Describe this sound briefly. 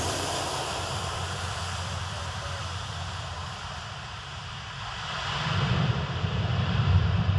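Alenia C-27J Spartan with its Rolls-Royce AE 2100 turboprops flying low overhead with its landing gear down. The propeller and turbine noise builds.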